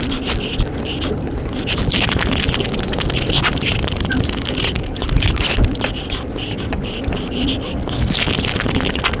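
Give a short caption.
Close-up chewing and crunching of Indian chaat: crisp sev and puri shells eaten with saucy chickpea curry, a dense, irregular run of crackly crunches.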